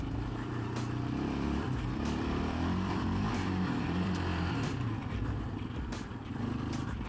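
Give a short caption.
Sport quad (ATV) engine running under load on a dirt track, its revs surging up and down with the throttle.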